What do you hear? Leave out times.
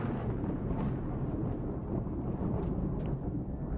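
A thunderclap.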